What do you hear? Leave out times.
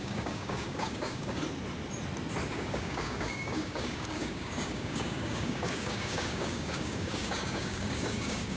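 CSX freight train rolling past, its steel wheels clacking over rail joints in a steady rumble.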